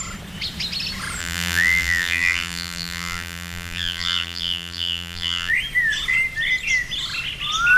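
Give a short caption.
Small birds singing and chirping, with many short rising whistled notes repeating.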